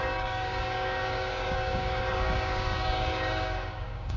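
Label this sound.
train horn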